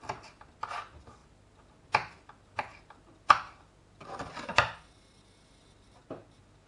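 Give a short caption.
Kitchen knife chopping a green bell pepper on a wooden cutting board.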